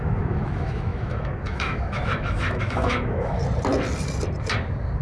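Wind buffeting the microphone as a steady low rumble, with a run of short scraping and tapping handling sounds from about two to five seconds in as braided fishing line is fed through a rod's guides on a tabletop.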